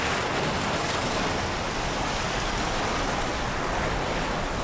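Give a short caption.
Surf washing onto a sandy beach.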